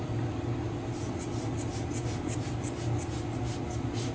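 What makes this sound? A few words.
squeeze bottle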